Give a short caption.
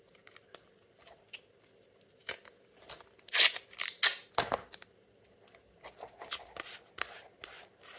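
Adhesive tape being pressed onto the steel laminations of an e-bike hub motor stator and peeled off again, with irregular crackling, rustling and short ripping sounds.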